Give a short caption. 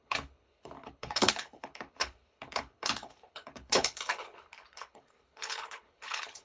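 Keycaps being pried off a computer keyboard with a small flat-blade screwdriver: clusters of sharp plastic clicks and snaps as each cap pops free and drops.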